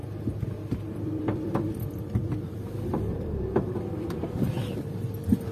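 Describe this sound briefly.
Car moving slowly over a rutted, muddy dirt road, heard from inside the cabin: a steady engine hum over a low rumble, with scattered sharp clicks and knocks throughout.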